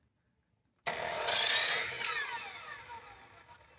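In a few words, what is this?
miter saw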